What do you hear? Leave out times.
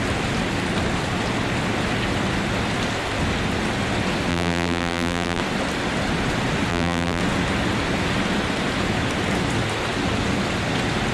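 Steady rain falling, an even unbroken hiss that does not change in level.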